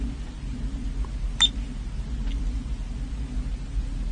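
Three short, faint, high beeps, at the start, about one and a half seconds in, and at the end: keypress tones from a FNIRSI DP100 bench power supply as its buttons are pressed to step its output voltage down. A faint low hum runs beneath.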